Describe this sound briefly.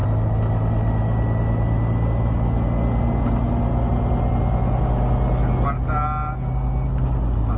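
Lada Niva's four-cylinder engine pulling hard under acceleration up a motorway climb.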